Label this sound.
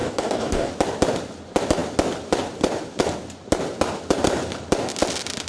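fireworks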